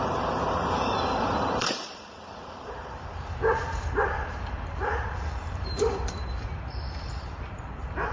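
A single sharp shot from a Hatsan Invader Auto .25-calibre semi-automatic PCP air rifle, about two seconds in, over steady outdoor background noise. A few faint short animal calls follow.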